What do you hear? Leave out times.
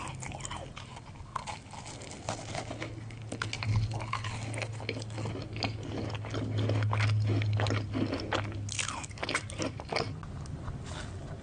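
Close-miked macarons being bitten and chewed, the crisp shells crunching in irregular bites.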